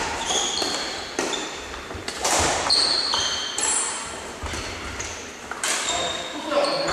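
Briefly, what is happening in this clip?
Badminton rally: repeated sharp strikes of rackets on the shuttlecock and short high squeaks of court shoes on the wooden floor, echoing in a large sports hall, with players' voices.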